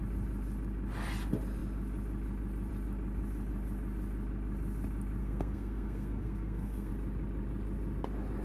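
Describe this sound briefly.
Safari jeep engine idling steadily, with a few brief scrapes and knocks on top.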